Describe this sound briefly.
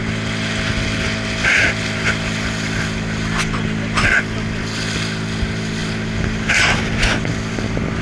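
A boat's engine running steadily at idle.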